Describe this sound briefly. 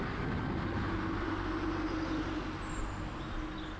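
Road traffic: a motor vehicle's engine and tyre noise swells and fades as it passes, with faint bird chirps above it.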